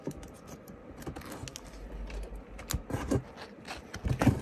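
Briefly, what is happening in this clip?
Comic books being handled and moved about: irregular light clicks, taps and rustles, with a few dull thumps.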